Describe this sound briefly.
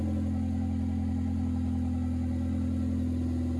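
2004 Nissan Sentra SE-R Spec V's 2.5-litre four-cylinder engine, freshly turbocharged, idling steadily on its first run, with no exhaust fitted yet.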